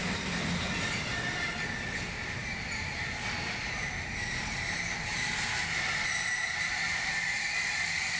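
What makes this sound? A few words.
train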